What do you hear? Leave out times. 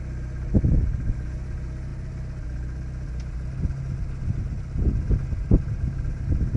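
Small narrow-gauge locomotive's exposed engine running steadily at a low, even speed, with irregular louder rumbling bursts now and then.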